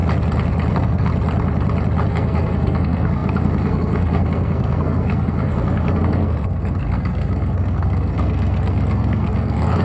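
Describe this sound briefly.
Ford 302 small-block V8 running through its exhaust during a cold-start warm-up. The engine speed rises and falls a few times as the throttle is worked to keep the cold engine running.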